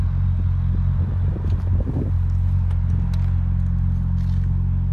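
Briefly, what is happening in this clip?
Motorcycle engine idling steadily close by.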